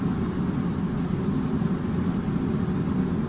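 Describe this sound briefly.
Steady low mechanical drone, its level and pitch unchanging.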